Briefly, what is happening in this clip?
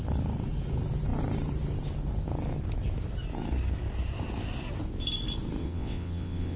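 Grey tabby kitten purring steadily while held and scratched under the chin.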